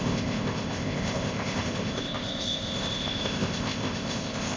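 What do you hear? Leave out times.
Freight train cars rolling past close by: a steady rumble of steel wheels on the rails, with short high-pitched wheel squeals now and then.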